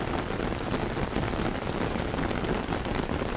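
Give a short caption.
Heavy downpour: dense, steady rain falling on flooded paving and road, a continuous hiss full of tiny drop ticks.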